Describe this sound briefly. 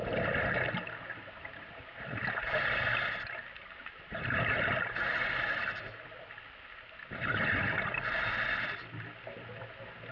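A diver breathing underwater through a demand regulator.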